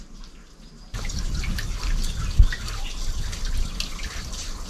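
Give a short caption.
Water dripping and trickling into a rock pool below a waterfall that has almost run dry.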